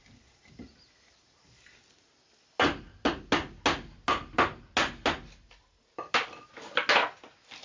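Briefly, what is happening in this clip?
Hammer striking wood.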